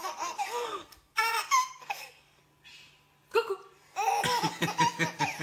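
A baby laughing hard in three bouts of quick, repeated laughs, the last and longest starting a little past the middle.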